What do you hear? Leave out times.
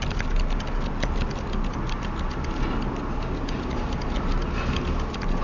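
Typing on an Iris split mechanical keyboard fitted with 62g Zilent silent tactile switches: quiet, muted keystrokes in a rapid, continuous run, partly drowned out by a steady low background rumble.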